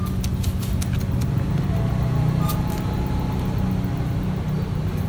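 A steady engine hum, with scattered crinkles and clicks from a plastic food sachet being torn open and handled, most of them in the first second and near the end.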